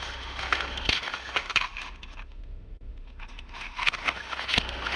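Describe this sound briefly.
Die-cast toy cars rattling down a plastic ramp track and clacking against a small plastic toy crate: two runs of quick clicks and knocks over a steady low rumble.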